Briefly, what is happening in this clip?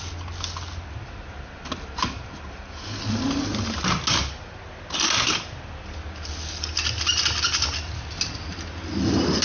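Disney Pixar Cars toys being unboxed by hand: their packaging is handled and opened in short separate bursts of scraping and rustling, with scattered clicks in between.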